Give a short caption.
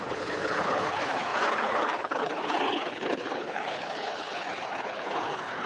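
Snow plow on a pickup truck pushing and scraping snow across the pavement.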